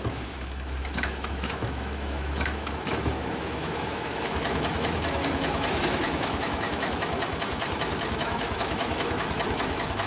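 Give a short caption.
Heavy-duty long-arm zigzag sail-making sewing machine (9366HM) stitching a zigzag seam through thick layered fabric, its needle strokes coming fast and even.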